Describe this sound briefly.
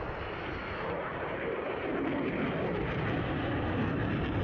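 A display aircraft flying overhead.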